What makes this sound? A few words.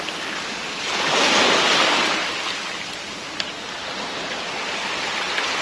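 ocean waves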